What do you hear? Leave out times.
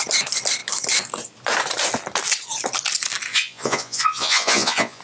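Inflated latex twisting balloon squeaking and rubbing under the hands as it is bent and stretched: a dense, uneven run of short squeaks.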